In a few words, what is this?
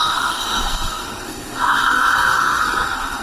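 breathing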